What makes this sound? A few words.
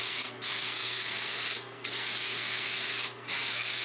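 spray gun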